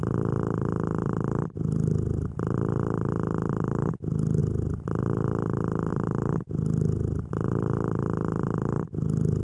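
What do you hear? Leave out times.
Domestic cat purring steadily.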